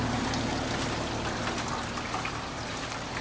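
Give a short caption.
Light rain sprinkling, with water trickling and dripping around the eaves: a steady soft patter with scattered drips.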